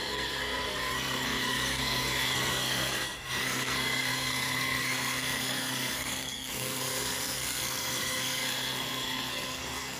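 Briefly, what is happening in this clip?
CNC wood turning lathe cutting a spinning wooden blank: a steady motor hum under the continuous rasping hiss of the lathe tool shaving the wood. The cutting noise swells and eases as the tool carriage travels along the workpiece, with a couple of brief dips early on.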